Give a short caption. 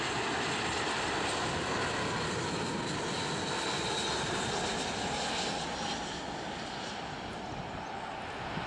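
Airbus A321 airliner's jet engines on final approach.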